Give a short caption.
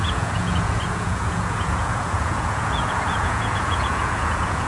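A flock of shorebirds and gulls calling.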